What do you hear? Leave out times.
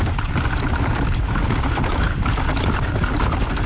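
Mountain bike riding fast down a singletrack trail, heard on a GoPro: a steady rush of wind on the microphone and tyre noise, with frequent small clatters from the bike over roots and stones.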